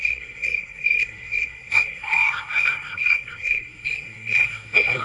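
A high-pitched chirp repeating evenly, a little over twice a second, over a low steady hum. Faint short whines slide in pitch in the middle and again near the end.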